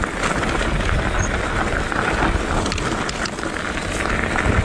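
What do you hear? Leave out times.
Mountain bike rolling fast down a rocky gravel trail: tyres crunching and crackling over loose stones, the bike rattling on the bumps, with wind rumbling on the microphone.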